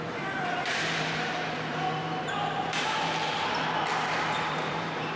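Ball hockey play in an arena: sharp cracks of sticks and the hard plastic ball hitting the floor and boards, three main hits about a half, two and a half and three and a half seconds in, each echoing off the hall. Players' shouts and a steady hum sit underneath.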